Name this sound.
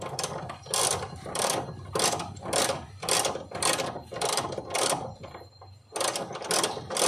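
ratchet wrench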